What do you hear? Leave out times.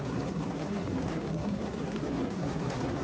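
Strong wind from a nearby tornado blasting across the microphone, loud and steady.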